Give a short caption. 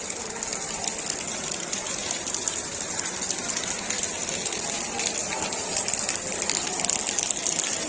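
Steady rain falling.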